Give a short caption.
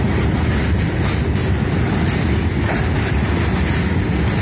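Loaded coal wagons of a goods train rolling steadily past close by: a continuous rumble of steel wheels on rail, with the clickety-clack of wheels over rail joints and occasional sharper clanks.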